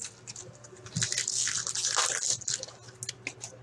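Foil trading-card pack wrapper crinkling and rustling as it is torn open, followed by a few light clicks from the cards being handled.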